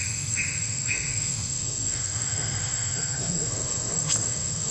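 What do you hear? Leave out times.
A steady high-pitched buzz of insects.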